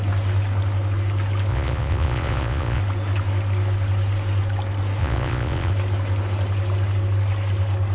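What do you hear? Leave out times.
Miniature sugarcane juice press running with a steady low hum, and juice trickling from its spout into a small metal pail.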